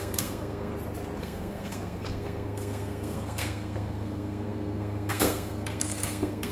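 Scattered clicks and knocks of a golden retriever's claws and paws on a tile floor as it moves about sniffing, over a steady low hum. The sharpest knock comes about five and a half seconds in.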